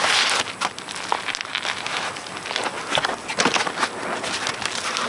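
Cardboard concrete tube form being peeled and torn off by gloved hands: a scratchy rustle at first, then scattered sharp snaps and crackles as the paper layers rip.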